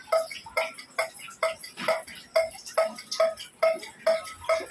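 Steady clock-like ticking, a little over two ticks a second, each tick a short, evenly spaced pitched click.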